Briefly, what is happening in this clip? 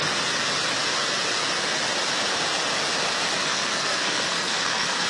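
Heavy downpour and fast-flowing floodwater making a steady, loud rush of water noise.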